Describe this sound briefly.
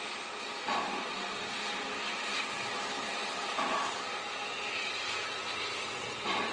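Replica LBSCR H2 Atlantic steam locomotive No. 32424 'Beachy Head' standing with steam up.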